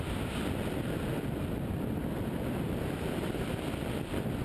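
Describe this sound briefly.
Steady rush of wind over a hang glider's camera microphone in flight.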